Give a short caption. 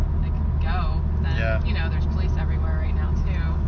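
Honda Civic Type R's turbocharged four-cylinder engine and tyres heard from inside the cabin while cruising: a steady low drone with no revving, and voices talking over it.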